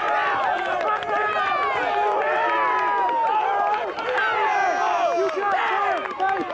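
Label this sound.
crowd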